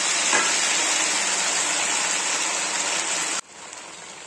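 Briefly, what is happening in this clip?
Sorghum dosa batter sizzling loudly on a hot oiled tawa.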